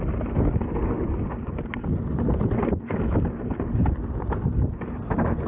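A mountain bike being ridden downhill over rough trail, its frame and wheels rattling and knocking in quick irregular clicks. Strong wind noise buffets the microphone.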